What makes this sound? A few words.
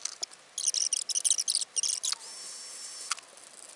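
heat gun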